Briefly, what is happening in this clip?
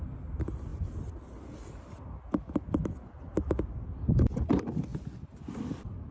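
A cardboard box being handled by hand: a scattered string of sharp taps and knocks on the box, with brief rustling.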